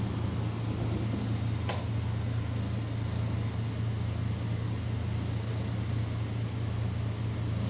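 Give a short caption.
KiHa 54 diesel railcar heard from inside its passenger cabin, the diesel engine running with a steady low hum as the car slows into a station and comes to a stop, settling to an idle. A few sharp clicks sound along the way.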